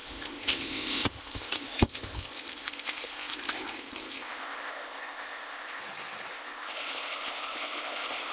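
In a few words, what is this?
water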